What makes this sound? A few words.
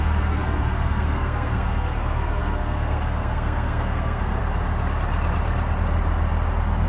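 vehicle engine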